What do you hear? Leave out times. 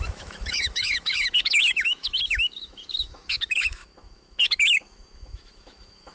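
Sooty-headed bulbul (kutilang) calling: repeated bursts of quick, bright chirping notes with short pauses between, the kind of call sought as a lure call by bird trappers.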